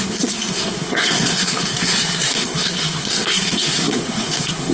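Crinkling and rustling of a small clear plastic bag being handled, with scattered crackles and a few light clicks; the loudest crinkle comes near the end.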